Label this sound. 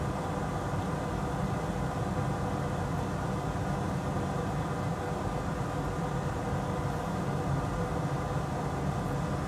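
hum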